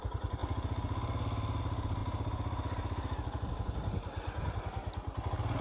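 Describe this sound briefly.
Motorcycle engine running under way, a low steady drone.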